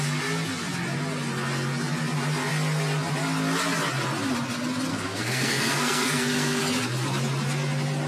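Mud bog race trucks running at full throttle side by side down a mud track, a loud engine note that holds steady and dips briefly in pitch a few times, with a rushing hiss of thrown mud and dirt over it that swells near the end.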